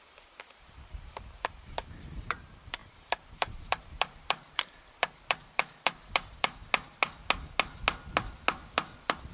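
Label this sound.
hammer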